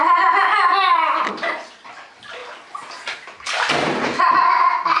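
A young child's long, wordless squealing vocalization, then a splash of bathwater in the tub about three and a half seconds in, then another drawn-out squeal near the end.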